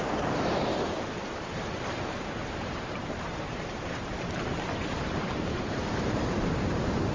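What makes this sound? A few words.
waves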